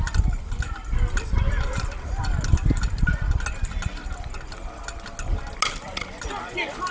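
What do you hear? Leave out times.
Spectators' voices at a youth baseball game.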